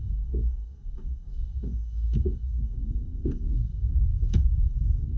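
Low wind rumble on the microphone on an open boat deck, with scattered small knocks and clicks at uneven intervals.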